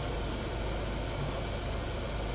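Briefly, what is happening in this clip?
Steady low rumble of a car and the traffic around it, heard from inside the stopped car's cabin, with no distinct events.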